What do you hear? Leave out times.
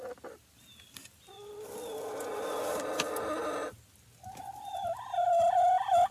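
A hen calling in a nest box.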